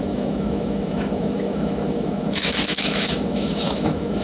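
Paper rustling and crinkling in two short bursts, about two and a half seconds in and again near the end, as the paper under the celery snacks is handled, over a steady low hum.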